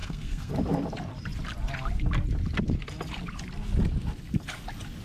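Wet nylon gill net being hauled by hand over the side of a small wooden outrigger boat, with water splashing and irregular clicks and knocks of the net and its catch against the hull. Wind rumbles on the microphone throughout.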